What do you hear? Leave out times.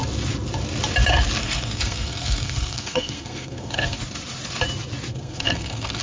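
Fried rice ingredients sizzling in a hot pan while being stirred, with a steady hiss and irregular scrapes and knocks of the utensil against the pan, a few of them louder.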